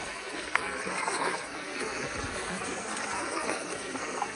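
Low, steady rushing of a fast-flowing river, with a few faint ticks.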